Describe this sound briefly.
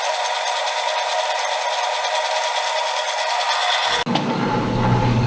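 Atlas QC54 metal lathe running under power, its carriage driven along the leadscrew through 3D-printed PLA half nuts; a steady mechanical running hum.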